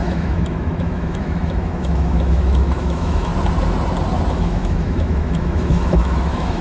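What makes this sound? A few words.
car door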